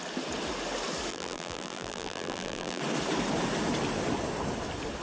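Sea waves washing against the boulders of a rock breakwater, the surge swelling about midway and then easing off.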